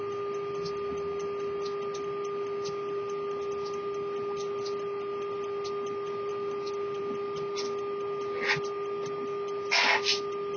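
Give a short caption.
Antique 18th-century English pocket watch movement ticking faintly and evenly, over a steady hum. A few louder clicks from handling the watch and its case come now and then.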